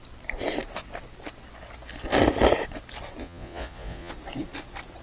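A person slurping in a mouthful of spicy mixed noodles, loudest in one half-second slurp about two and a half seconds in, then chewing with many small wet clicks.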